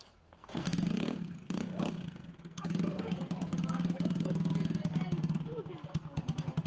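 A small scooter engine starting about half a second in and then running loud and fast with rapid firing pulses, its revs rising and falling now and then as the throttle is worked.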